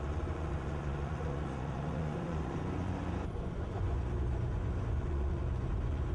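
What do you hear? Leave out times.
A motor vehicle's engine running steadily, a low rumble.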